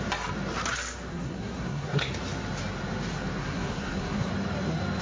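Steady low mechanical hum, with a few brief clicks about half a second, one second and one and a half seconds in.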